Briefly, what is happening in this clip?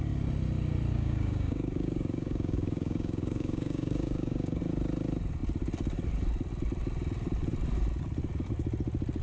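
Enduro dirt bike engine running under changing throttle on a trail.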